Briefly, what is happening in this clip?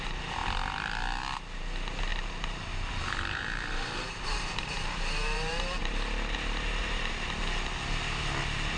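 Dirt bike engines running under way in a group, revving up several times with the pitch rising, heard from a helmet-mounted camera with heavy wind rumble over the microphone.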